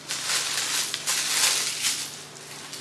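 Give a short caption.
Plastic packaging crinkling and rustling as a dress is pulled from its bag and unwrapped.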